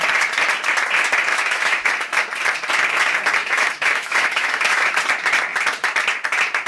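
A small audience applauding: steady, dense clapping that stays loud throughout.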